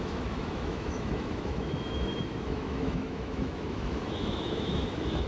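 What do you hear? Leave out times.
Indian Railways ICF passenger coaches of a loco-hauled express rolling past close by: a steady rumble of steel wheels on the rails with clickety-clack over the rail joints. Brief high wheel squeals come a few times.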